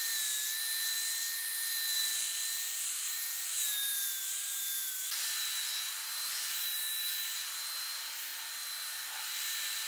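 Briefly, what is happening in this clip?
Handheld electric power tool running against wood: a steady high whine that sags slightly in pitch now and then under load.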